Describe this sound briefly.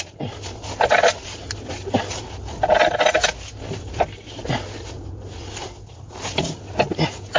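Irregular metallic clinks and knocks of spanners against the ball joint press tool and its threaded bar as they are fitted and turned on the car's rear lower ball joint.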